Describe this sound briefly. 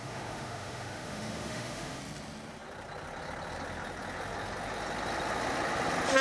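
Scania diesel tractor units driving past one after another. Their engines rise in pitch again and again as they accelerate away, and the level swells and fades as each truck passes.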